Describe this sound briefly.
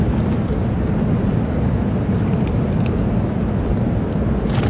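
Steady rush of a swollen river flowing, mixed with wind on the microphone.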